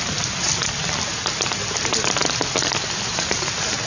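Raindrops falling on leaves and leaf litter: irregular sharp ticks over a steady hiss.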